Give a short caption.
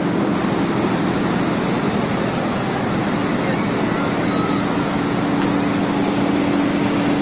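Steady rush of wind and water heard from the deck of a moving cruise ship, over a low steady hum.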